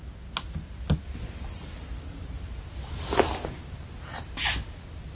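Mostly quiet, with a sharp click about half a second in as the ThinkPad laptop's power button is pressed, then a lighter click and two short breathy hisses.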